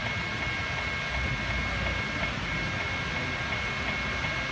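N scale model container train of double-stack well cars rolling steadily along the track, under a steady high whine that breaks off briefly about halfway.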